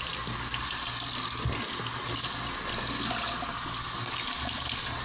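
Bathroom sink faucet running steadily, its stream splashing onto a roll of fiberglass exhaust header wrap held under it to soak the wrap.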